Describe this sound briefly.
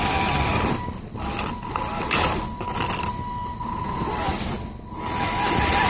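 Axial SCX10 RC crawler's electric motor and geared drivetrain whirring with a thin whine as it crawls through snow, in several spurts with brief stops between them.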